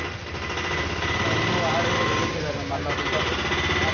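People talking over a steady, rapid mechanical rattle.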